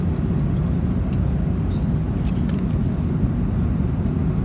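Steady low roar of an airliner cabin in flight, with a few faint clicks.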